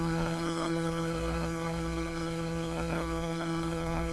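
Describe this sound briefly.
A steady hum of several even, unchanging tones, with a faint low rumble beneath it.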